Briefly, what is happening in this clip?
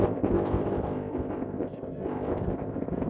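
Wind buffeting the camera microphone: a gusting rumble that rises and dips.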